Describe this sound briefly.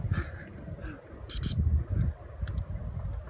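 Harsh macaw squawks.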